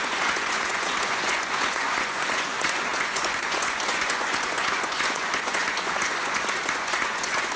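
Large audience applauding steadily: dense, even clapping from hundreds of people.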